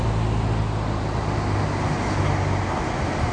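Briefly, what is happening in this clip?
Cessna 172SP's four-cylinder Lycoming engine and propeller heard inside the cabin through the final approach and landing.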